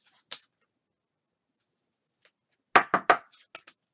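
Trading cards handled by hand: a brief rustle and a click near the start, then three sharp knocks in quick succession about three seconds in, followed by a few lighter clicks.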